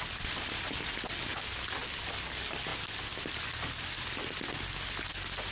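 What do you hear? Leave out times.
Steady rain falling, with many individual drops ticking out of the even hiss, over a low steady rumble.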